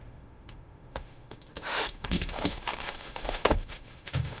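Clear plastic shrink wrap being torn and crinkled off a sealed trading-card box by hand, in a run of rustling tears starting about one and a half seconds in.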